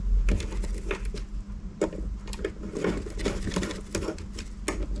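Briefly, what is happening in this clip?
Screwdriver working on a turntable motor's stator assembly: a run of small, irregular metallic clicks and scrapes over a faint steady hum.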